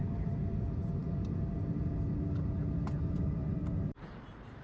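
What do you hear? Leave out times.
Steady, loud engine and airflow noise of a jet airliner in flight, heard from inside the cabin, with faint steady whining tones over the low rumble.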